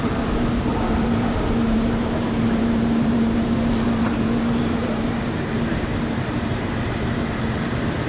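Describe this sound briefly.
City street traffic.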